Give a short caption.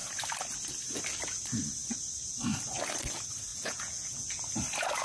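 Wet mud squelching and sloshing in scattered splats as a hand digs down into a mud crab's burrow among mangrove roots, over a steady high-pitched insect drone.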